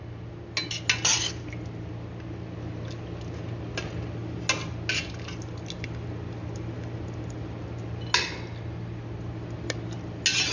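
Metal slotted spoon and ladle clinking and scraping against a stainless steel pot as pieces of boiled meat are lifted out of the broth. There are a handful of separate knocks, and a longer scrape near the end, over a steady low hum.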